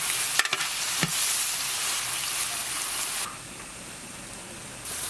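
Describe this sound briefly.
Finely chopped onions sizzling as they fry in hot oil in a large metal pot.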